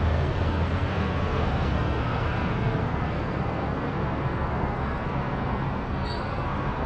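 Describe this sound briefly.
City street traffic with vehicles passing.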